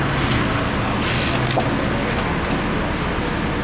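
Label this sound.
traffic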